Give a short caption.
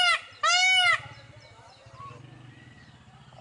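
Male Indian peafowl (peacock) calling loudly.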